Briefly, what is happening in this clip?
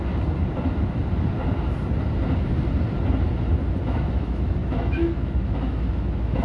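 JR Central 313 series electric train running at speed, heard from inside the driver's cab: a loud, steady rumble of wheels on rail.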